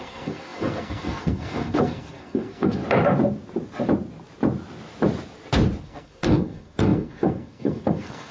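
Wooden centreplate case side being fitted down onto the hog of a wooden dinghy: a run of irregular wooden knocks and thumps as the board is shifted and pressed into place. The knocks grow sharper and louder in the second half.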